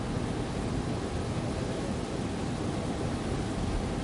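Steady, even rush of jet aircraft noise with no breaks, cutting off abruptly at the end.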